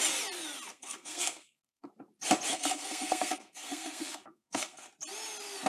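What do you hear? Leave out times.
Ryobi cordless drill/driver running in several short bursts, its motor pitch rising and falling, as it drives the mounting screws of a duplex receptacle into a metal outlet box.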